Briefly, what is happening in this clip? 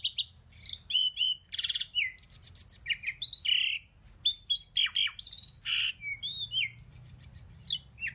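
Asian pied myna singing a rapid, varied jumble of whistles, chirps and harsh buzzy notes.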